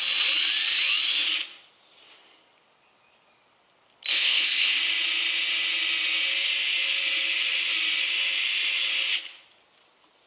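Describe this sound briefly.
DeWalt cordless drill running a bit against a walnut wood carving, in two bursts.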